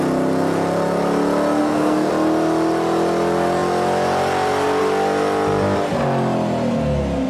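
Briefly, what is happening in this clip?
Ford 4.6-litre SOHC V8 of an SN95 Mustang GT, on its stock non-PI intake, pulling at full throttle on a chassis dyno for a power run.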